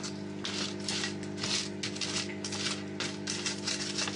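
Wooden spoon scraping stuck-on roast chicken off a baking tray in quick, irregular strokes, over a steady low electrical hum.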